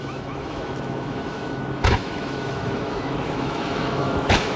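Fireworks display: a continuous rushing rumble that slowly grows louder, broken by two sharp bangs, one about two seconds in and one near the end.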